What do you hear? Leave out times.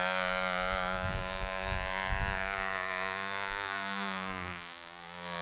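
OS Max-S .35 glow engine on a control-line model plane, running at high speed on the ground with a steady, high-pitched whine.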